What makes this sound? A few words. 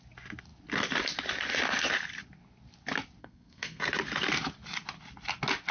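rustling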